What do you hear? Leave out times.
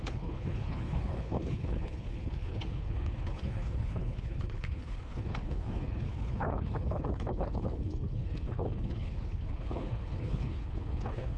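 Wind buffeting the camera microphone as a bicycle rides along a paved path, a steady low rumble, with scattered light clicks and knocks from the moving bike.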